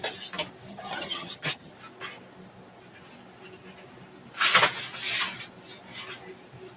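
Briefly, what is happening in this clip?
Small scissors snipping through a printed vinyl sheet by hand, in several runs of quick cuts separated by pauses, with the sheet crackling as it is turned.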